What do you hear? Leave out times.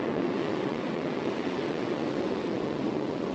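Surf breaking and washing up a sandy beach, a steady rushing noise, with wind buffeting the microphone.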